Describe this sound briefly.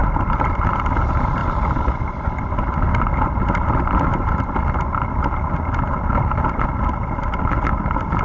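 Wind buffeting the microphone over the rumble of a tyre rolling on wet road and cobblestones, with a steady high whine underneath and a few sharp clicks.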